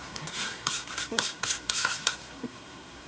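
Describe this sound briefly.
Metal palette knife stirring and scraping thick paint around the inside of a plastic cup, with small clicks against the cup. The scraping comes in two bouts with a short pause between them.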